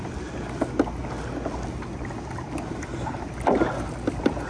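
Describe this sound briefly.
A pedal kayak's small electric motor runs with a faint steady whine over the hiss of water along the hull. A few sharp knocks come through.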